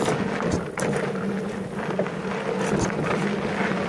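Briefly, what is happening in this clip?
Mountain bike rolling along a dirt forest singletrack: steady tyre noise on the trail with a low hum, and frequent rattles and knocks as the bike goes over roots and bumps.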